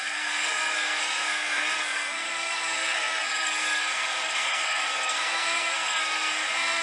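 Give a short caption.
Portable belt sander clamped upside down in a vise, running while the curved edge of a maple paddle is sanded on its belt. It makes a steady motor whine over a sanding hiss, and the pitch wavers slightly.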